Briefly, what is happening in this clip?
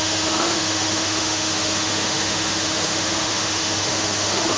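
Steady, even hiss with a low hum, level throughout; no distinct splashes or bird calls stand out.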